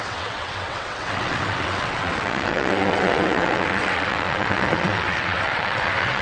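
Model railway express train (an H0 E645 electric locomotive with coaches) running on the layout's track: steady running noise of the wheels on the rails with a low motor hum, louder from about a second in as the train passes close.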